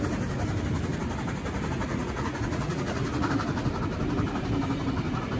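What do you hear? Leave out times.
Steam locomotive 3526 hauling a heritage passenger train along the line.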